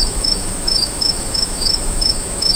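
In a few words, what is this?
cricket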